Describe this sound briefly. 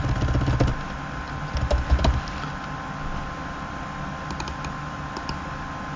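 Typing on a computer keyboard.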